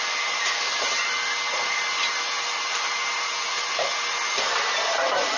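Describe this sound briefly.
Shop vac running steadily with a rushing hiss and a thin motor whine while vacuuming a car's engine bay.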